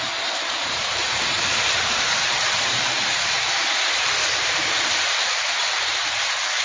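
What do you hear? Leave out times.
H0 model train running on the layout's track: a steady rushing hiss of the locomotive's and coaches' wheels rolling on the metal rails.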